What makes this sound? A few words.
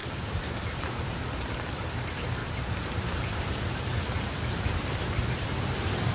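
rain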